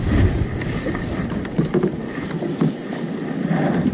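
Wind buffeting the microphone on a fishing kayak, dying down about a second in, with a few light knocks as a caught rockfish is handled and put on a rope stringer.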